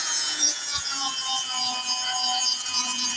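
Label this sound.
hammer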